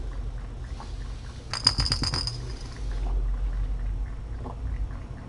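Kittens scrabbling and playing on soft bedding, with a steady low hum underneath. About one and a half seconds in comes a short run of sharp clicks with a bright high ring, lasting under a second.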